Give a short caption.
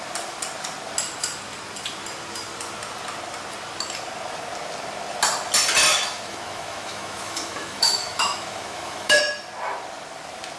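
Chopsticks and spoons clicking and clinking against ceramic rice bowls and a metal pan during a meal.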